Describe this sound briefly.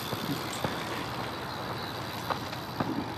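A bicycle rolling along the trail: a steady rolling noise of its tyres, with a few faint ticks.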